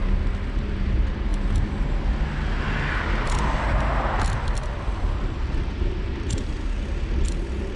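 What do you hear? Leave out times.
Road traffic heard from a moving bicycle over a steady low rumble of wind and riding noise.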